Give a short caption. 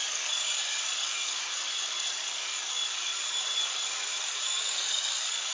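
Small Esky electric radio-controlled helicopter hovering.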